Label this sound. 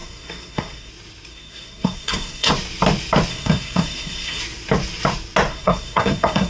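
stirring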